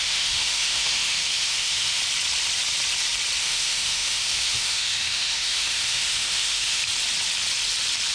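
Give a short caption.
Mackerel steaks frying in hot coconut oil in a pan.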